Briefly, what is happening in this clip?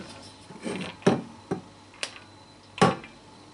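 Empty stainless steel double boiler handled by its plastic handle: a string of short, irregular knocks and clatters as the metal pot is tilted and shifted on the countertop.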